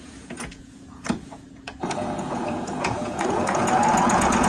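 Juki HZL-009 computerised sewing machine stitching a picot stitch. It starts about one and a half seconds in, after a few clicks, then runs fast and picks up speed near the end.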